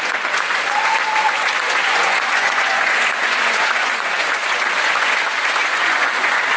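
Large concert audience applauding: dense, steady clapping from a full hall.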